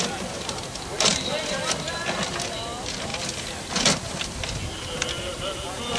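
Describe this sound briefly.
Clear acrylic raffle drum turned by hand, paper tickets sliding and tumbling inside.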